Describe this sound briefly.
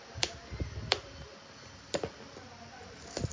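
Hands handling a cardboard figure box with a clear plastic window: a handful of sharp clicks and taps as fingers work at the lid.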